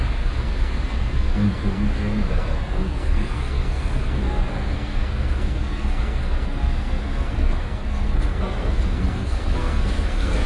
Löhrrondell, Herz-Jesu Kirche, Koblenz, Deutschland - Löhrrondell 5
Binaural recording of the square. Fifth of several recordings to describe the square acoustically. Here a homeless guy who is sitting in front of the church is starting a monologue. Rainy days, the sound of cars on the wet street. Sometimes you hear the rehearsal of an organ.